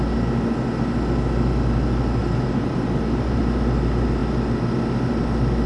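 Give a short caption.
Standing TRA EMU3000 electric trainset humming at rest.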